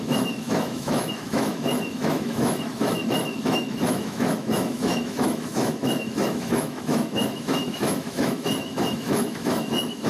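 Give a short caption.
Peckett 0-6-0 industrial steam locomotive working hard.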